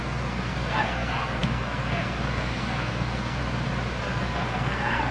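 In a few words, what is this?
shouting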